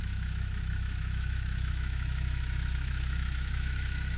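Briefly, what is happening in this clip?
Off-road 4x4's engine running steadily at low revs, without revving.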